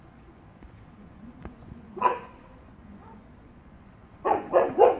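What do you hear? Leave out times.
Dog barking in play: one bark.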